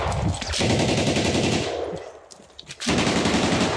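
Automatic rifle fire in two long bursts of rapid shots: the first runs about two seconds, and after a brief lull a second burst starts about three seconds in.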